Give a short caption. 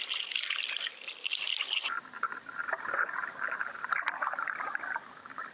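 Muffled underwater sound picked up by a camera being pulled through the water on a fishing line: sloshing and bubbling with many scattered clicks and taps.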